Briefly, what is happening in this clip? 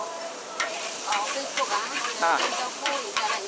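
Char kuey teow frying in a wok: a steady sizzle with repeated scrapes and knocks of the metal spatula against the wok as the noodles are stirred.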